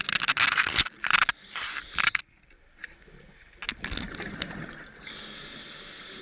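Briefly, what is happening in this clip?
A scuba diver's regulator breathing underwater.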